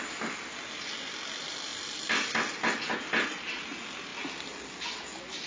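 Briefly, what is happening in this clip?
Construction-site work noise.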